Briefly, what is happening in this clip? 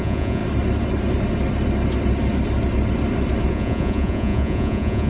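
A vehicle's engine drone and road noise heard from inside the cab while driving, a steady low hum.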